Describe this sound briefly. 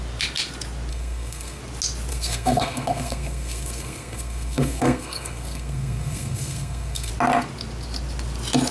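Plastic parts of a small transforming robot toy clicking and snapping as the figure is folded into vehicle mode: about ten sharp clicks at uneven intervals, a few in quick pairs.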